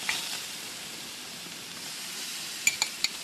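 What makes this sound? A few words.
grill sizzle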